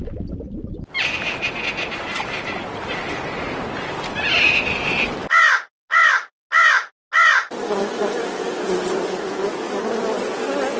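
Common raven giving four short calls about half a second apart, followed by a steady insect buzz.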